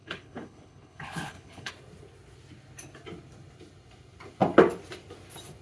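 Handling noises from cable work among the floor joists: scattered knocks, clicks and rustles, with one louder thump about four and a half seconds in.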